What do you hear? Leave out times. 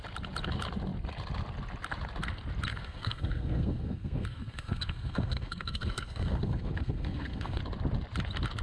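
Mountain bike rolling down a rough, rocky trail: tyres and frame clattering with many quick knocks and rattles over stones, under heavy wind buffeting on the microphone.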